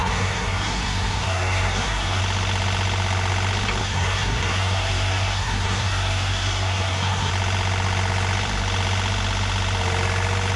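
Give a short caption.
Takeuchi TB235-2 mini excavator's diesel engine running steadily under load, with a hydraulic whine that rises and falls in pitch as the bucket and boom work to pull the machine out of mud.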